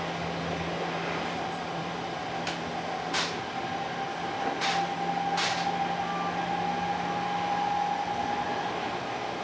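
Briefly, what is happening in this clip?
Odakyu 60000 series MSE Romance Car running, heard from inside its vestibule deck.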